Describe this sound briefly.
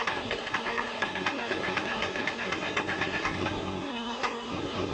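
Dupli-Color HWP103 clear coat aerosol can being shaken.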